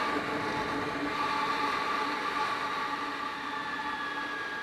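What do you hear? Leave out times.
Honda VFR400R NC30's V4 engine running at steady cruise under wind rush.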